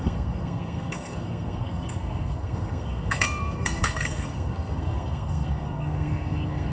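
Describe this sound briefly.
Épée blades clinking against each other during fencing.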